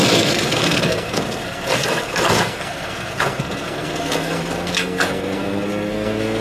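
Nova-Tractor BX2000E chipper shredder's flywheel knives chewing through a 4-inch log: dense crunching and crackling, with sharp wood cracks about two, two and a half, three and a half and five seconds in. The gas engine is pulled down under the load and climbs back up in pitch over the last couple of seconds as the log clears.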